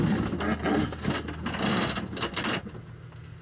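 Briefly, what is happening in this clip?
Goods and cardboard being handled and moved about.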